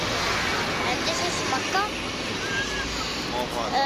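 A steady roar with a strong low rumble, with scattered voices talking in the background.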